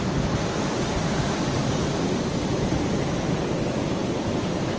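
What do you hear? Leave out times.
Steady rush of a river's white-water rapids churning below a bridge, an even noise with no breaks.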